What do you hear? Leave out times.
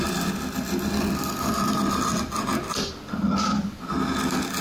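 Hand-forged drawknife shaving the edge of a wooden board in several pull strokes with short breaks between them, the blade slicing off long curled shavings.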